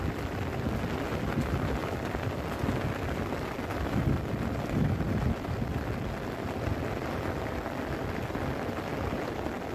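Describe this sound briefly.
Heavy rain falling steadily on the tent's fabric, heard from inside the tent.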